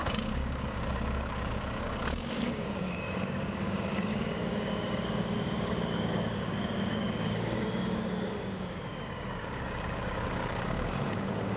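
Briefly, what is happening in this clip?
Diesel engine of a 2005 Peterbilt 379 truck running with the hood tilted open.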